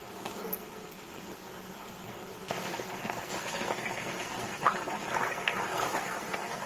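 Tamarind paste bubbling and spluttering as it simmers in a pan. It is faint at first and grows louder about three seconds in, with a stream of small pops.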